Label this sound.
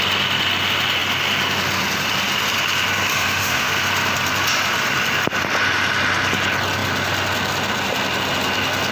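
factory machinery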